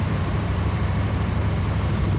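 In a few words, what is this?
floodwater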